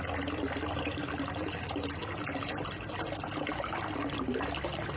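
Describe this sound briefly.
Running water trickling and splashing steadily into a backyard pool pond.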